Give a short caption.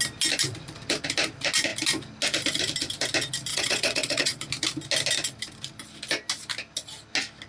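Metal spatulas clattering rapidly against a steel cold plate as rolled ice cream is chopped and worked.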